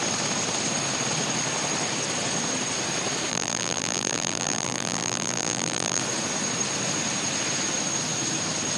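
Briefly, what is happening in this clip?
Aircraft turbine engines running on an airfield.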